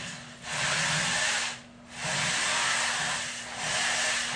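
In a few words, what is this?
hiss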